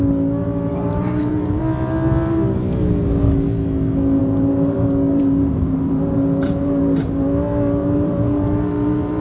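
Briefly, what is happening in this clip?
Audi R8's V10 engine through an ASG aftermarket valve exhaust, heard loud from inside the cabin while being driven hard: the engine note climbs steadily through the revs and drops back at gear changes and lifts, over and over.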